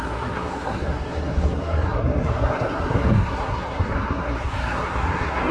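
Steady road traffic: cars and trucks passing on a multi-lane road, a continuous low hum of tyres and engines.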